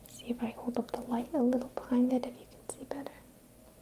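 A woman's soft voice speaking in a near-whisper for about three seconds, words unclear, with a couple of short sharp clicks near the end.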